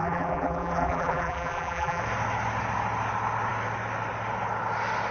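Highway traffic noise, vehicle tyres on the road surface: a loud, steady rush with a low hum under it that cuts off abruptly near the end.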